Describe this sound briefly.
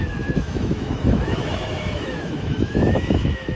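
An engine running, its whine slowly rising and falling in pitch, with wind buffeting the microphone in irregular low gusts.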